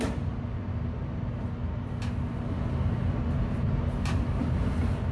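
Sewer inspection camera being pushed down a drain pipe: a steady low hum and rumble, broken by sharp knocks as the camera head and push cable bump the pipe. The loudest knock comes right at the start, with smaller ones about two and four seconds in.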